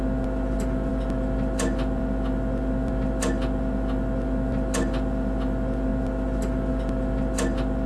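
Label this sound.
machine hum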